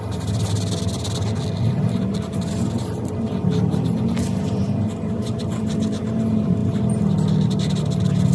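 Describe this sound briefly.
Felt-tip permanent marker writing on heavy cardstock, in short scratchy strokes that come and go. A low wavering tone runs underneath.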